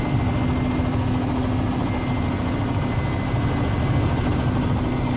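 Helicopter turbine and rotor noise heard from inside the cabin: a loud, steady drone with a slightly pulsing low rumble and a constant hum over it.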